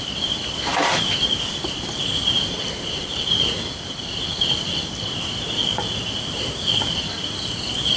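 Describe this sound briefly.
Crickets trilling steadily in the background.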